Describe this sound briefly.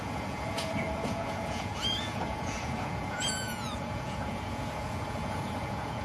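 Newborn kittens nursing, giving a few faint, short, high-pitched squeaking mews now and then.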